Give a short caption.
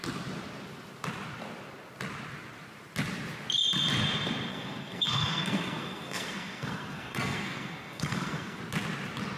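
A basketball being dribbled and bounced on a hardwood gym floor, a steady run of irregular thuds that ring out in the big hall. Several brief high squeaks of basketball shoes on the wood break in.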